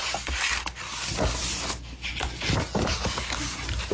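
Paper rustling as a handmade junk journal's cards and pages are handled and a page is turned, with a few sharp clicks and taps among the rustling.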